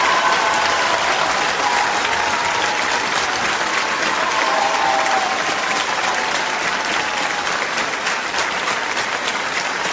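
Theatre audience applauding steadily after a stage performance, with single claps standing out more sharply in the second half.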